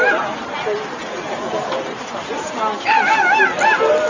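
A dog whining in high, wavering whines: one trails off just after the start and another comes near the end, with people chatting in the background.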